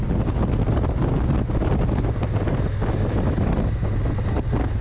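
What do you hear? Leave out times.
Honda NT1100's parallel-twin engine running steadily under way, with wind rushing over the microphone.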